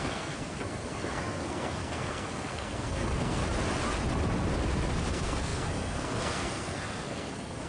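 Storm at sea on a ship's deck: steady rush of rain and wind, with a wave crashing over and surging about four seconds in. Near the end a higher-pitched tone rises over the noise.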